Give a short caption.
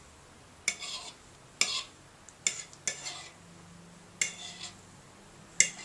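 Metal fork clinking and scraping against a ceramic bowl of raw egg while fishing out a piece of eggshell: about ten short, irregular strokes.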